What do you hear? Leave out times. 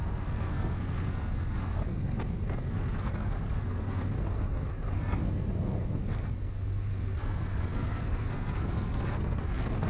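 Loud, steady wind buffeting the microphone of a motorcycle cruising at highway speed, about 70 km/h, with the engine's steady low drone underneath.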